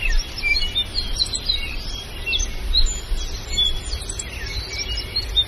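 Several small birds chirping in quick, short calls, many overlapping, over a low, uneven rumble.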